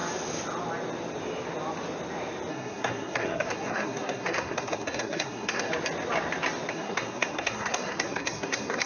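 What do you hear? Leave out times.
Light clinks and taps of short square steel tubes being handled and set down on a steel welding table, in a quick irregular run, over a steady noisy shop background.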